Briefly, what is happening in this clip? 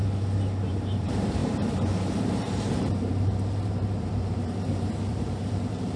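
Fishing boat's engine running steadily with a low hum, its tone and level changing abruptly several times.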